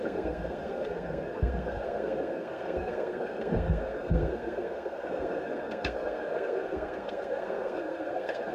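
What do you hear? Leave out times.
Swimming-pool noise heard underwater during underwater hockey play: a steady muffled wash of moving water, with scattered sharp clicks and several brief low thumps.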